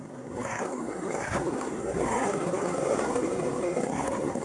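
Hard wheels rolling over rough asphalt: a steady grainy rumble that builds about half a second in and eases off near the end.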